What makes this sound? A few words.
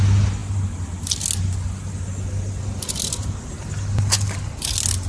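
cicada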